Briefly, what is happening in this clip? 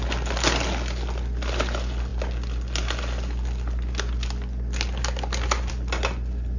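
Plastic bag of frozen mixed vegetables crinkling and rustling in the hands as it is handled and emptied into a frying pan, in irregular crackly bursts.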